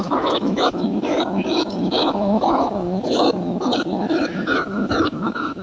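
Bandicoot rat caught in a trap, making a rapid series of short calls that rise and fall in pitch.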